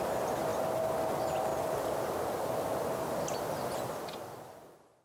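Outdoor garden ambience: a steady low rushing background with a few faint, short high bird chirps, fading out to silence near the end.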